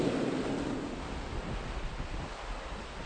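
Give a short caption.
Rushing water and spray along the hull of an ocean racing yacht driving through choppy sea, mixed with wind buffeting the microphone.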